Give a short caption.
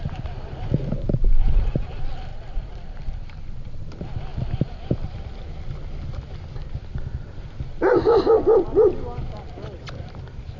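Baitcasting rod and reel being handled and fished from a kayak.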